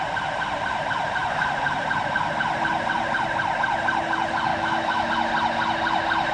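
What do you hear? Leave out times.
Steady industrial noise from steelmaking converter plant machinery: a continuous high tone that wavers like a siren.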